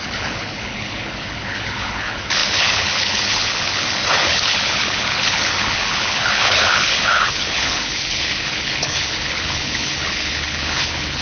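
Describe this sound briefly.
Beef pieces sizzling and crackling in hot oil in a large metal kadai as a metal spatula stirs and scrapes through them, dry-roasting the meat for a Kerala beef fry.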